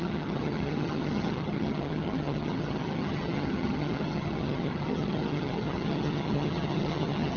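Ocean surf washing in along the beach: a steady, even rushing noise with no separate wave breaks standing out.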